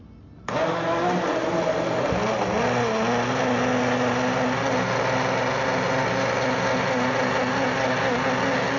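Hamilton Beach personal blender switched on about half a second in, its motor running steadily as it blends a fruit smoothie in the jar. Its pitch wavers and rises briefly just after it starts, then holds steady.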